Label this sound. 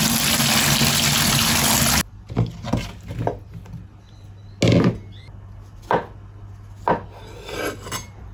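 knife chopping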